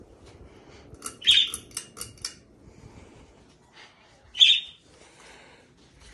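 Pet budgerigar giving two loud, sharp chirps, about one and a half and four and a half seconds in, the first amid a quick run of clicky chatter.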